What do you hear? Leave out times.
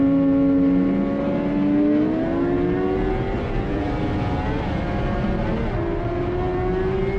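Dirt-track race car's engine at racing speed, heard from inside the cockpit: a loud, steady engine note that climbs and dips over and over as the throttle is worked through the laps.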